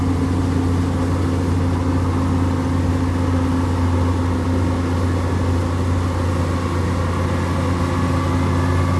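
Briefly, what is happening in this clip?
International Harvester 1480 combine running while harvesting wheat: a steady diesel engine drone over the hum of its header and threshing machinery.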